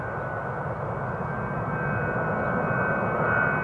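Xian Y-20A Kunpeng's four D-30KP-2 turbofan engines running: a broad jet rush with a steady high whine on top, swelling about three seconds in and then easing.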